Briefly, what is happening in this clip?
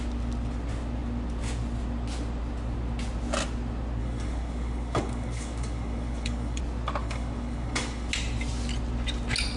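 Two metal ice cream spades scraping and clacking on a frozen granite slab as ice cream is chopped and folded.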